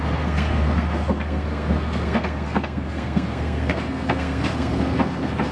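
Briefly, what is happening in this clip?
Passenger coaches of a diesel-hauled express train rolling past close by, wheels clacking over the rail joints.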